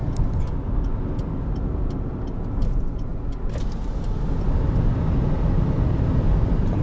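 Car driving at speed, heard inside the cabin: steady road and engine rumble, with a few faint scattered ticks.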